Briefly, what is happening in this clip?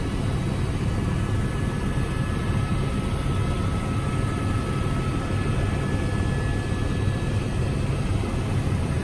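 Helicopter cabin noise in flight: the loud, steady drone of the rotor and turbine heard from inside the cabin, with a faint high steady whine over it.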